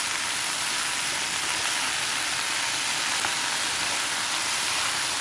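Boiled chickpeas sizzling steadily as they fry in hot oil in a metal pot while being stirred with a spoon.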